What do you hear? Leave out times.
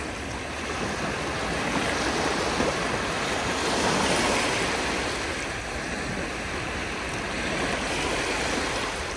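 Surf of the calm Black Sea.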